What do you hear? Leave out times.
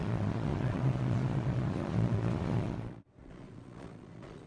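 New York City subway train running.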